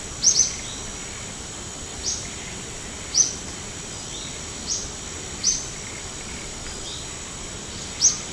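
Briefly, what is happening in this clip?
Natural outdoor ambience: a steady high-pitched insect hum.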